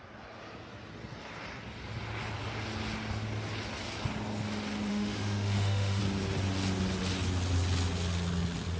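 An airplane's engines drone as it passes close by, growing louder to a peak about five and a half to seven and a half seconds in, then easing off.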